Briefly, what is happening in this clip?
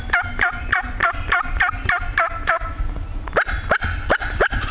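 Wild turkey toms gobbling loudly and close by from the roost, in three long rattling bouts that overlap like several birds answering one another.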